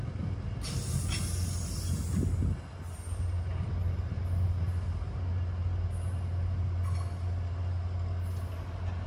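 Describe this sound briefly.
Train running by with a steady, loud low rumble.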